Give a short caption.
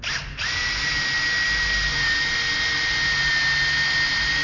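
Cordless drill boring a pilot hole into wood: a short blip of the trigger.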